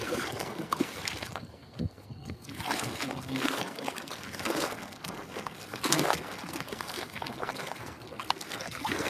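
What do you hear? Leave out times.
Small waves lapping and slapping irregularly against the hull of an inflatable boat.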